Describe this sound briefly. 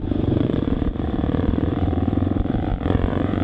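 Dirt bike engine running continuously under varying throttle while riding a rough, rocky trail, heard close up from the bike itself.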